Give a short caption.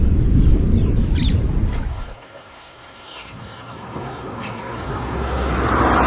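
Natural outdoor ambience.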